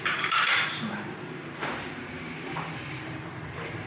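A brief clatter of small hard objects knocking and clinking together about half a second in, followed by two faint single clicks.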